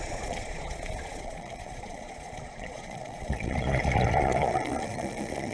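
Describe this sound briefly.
Heard underwater: a scuba diver's exhaled bubbles from a regulator, coming in gushing surges.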